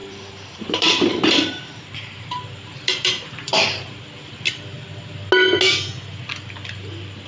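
Stainless steel kitchen vessels and utensils knocking and clinking against each other and the counter, several separate clanks with a louder ringing metal clang about five and a half seconds in.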